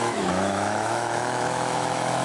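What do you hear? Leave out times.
Diesel garden tractor engine running hard under load while pulling a weight-transfer sled.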